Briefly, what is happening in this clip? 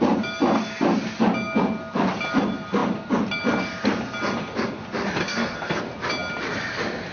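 Soo Line 1003, a 2-8-2 Mikado steam locomotive, starting a heavy freight train.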